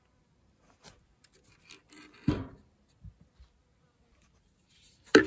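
Handling noise from unpacking a GoPro dome kit: rustling and a few knocks as the plastic parts are set down, with two louder knocks, one about two and a half seconds in and the loudest near the end.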